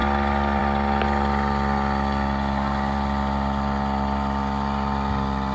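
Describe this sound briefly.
Small engine of a backpack motorized sprayer running steadily while it mists pesticide.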